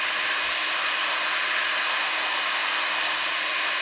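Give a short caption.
Handheld electric heat gun running, a steady rush of blown air and fan noise, as it shrinks glue-lined heat-shrink butt connectors on wire splices.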